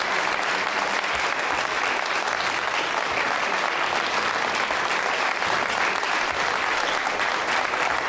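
Large audience applauding, a dense, steady clapping that holds without a break.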